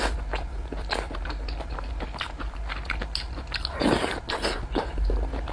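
Mouth sounds of chewing a mouthful of pork belly and rice: a close, irregular run of short wet clicks and smacks, louder about four seconds in.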